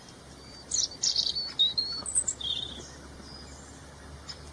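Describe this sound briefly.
Small songbird calling.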